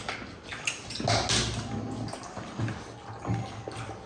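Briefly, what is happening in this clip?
Eating by hand: fingers squishing and mixing rice on banana leaves, with wet chewing and lip-smacking, as scattered short clicks and smacks.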